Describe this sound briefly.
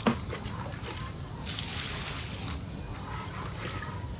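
A plastic scoop dipping into a plastic bucket of water.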